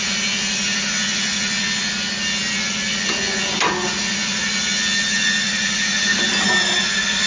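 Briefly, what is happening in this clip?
Scissor lift's hydraulic power unit running with a steady hum as the lift moves.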